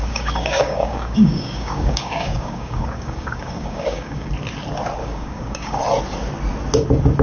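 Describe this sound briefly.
A spoon stirring thick, leafy vegetable soup in a large pot.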